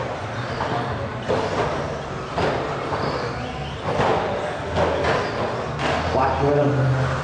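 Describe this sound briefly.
Several 1/10-scale electric stadium trucks racing on an indoor dirt track: brushless motors whirring and tyres running on the clay, with a steady stream of short knocks from the trucks and a murmur of voices behind.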